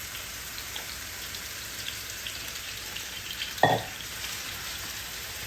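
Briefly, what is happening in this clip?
Grated apple sizzling and crackling as it goes into hot ghee in a non-stick frying pan and is stirred with a spatula.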